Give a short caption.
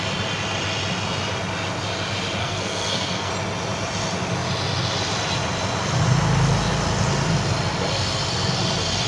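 Hot-air heat gun running steadily: its fan blows a constant rush of air over a low motor hum with a thin steady whine, heating the phone's display to soften the adhesive so the screen can be lifted off.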